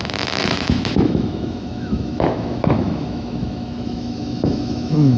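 Fireworks going off: a sharp bang, then about a second of dense crackling, followed by four single bangs spaced a second or so apart.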